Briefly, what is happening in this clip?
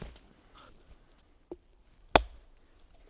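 A whole coconut being smashed against a rock.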